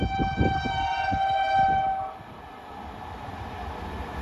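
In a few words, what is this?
train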